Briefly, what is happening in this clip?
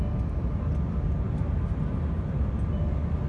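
Cabin noise inside a Bombardier CRJ1000 regional jet on final approach: a steady, loud low rumble of airflow and engines.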